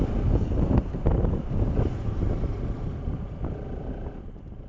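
Riding noise from a Bajaj Pulsar RS200 motorcycle under way: wind rushing over the microphone along with the bike running, with a few knocks. It gradually fades out toward the end.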